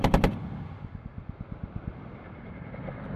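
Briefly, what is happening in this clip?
Browning M2 .50-calibre heavy machine gun firing in short bursts.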